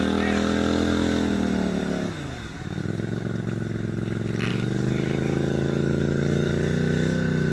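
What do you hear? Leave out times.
ATV engine revving hard under load while stuck in a deep mud hole.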